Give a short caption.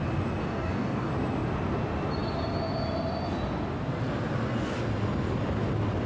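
New York City subway N train running along the elevated steel structure of the BMT Astoria Line, a steady rumble mixed with road traffic below, slowly growing louder.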